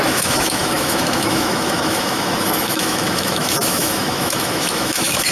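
Steady road and engine noise heard from inside a moving car, with a few light clicks.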